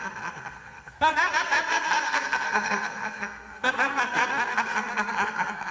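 Kuntilanak ghost laugh: a woman's high-pitched, rapid cackling giggle in three waves, a fresh wave starting about a second in and another near four seconds, each trailing off.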